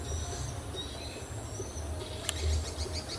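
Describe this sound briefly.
Several wild birds chirping and calling.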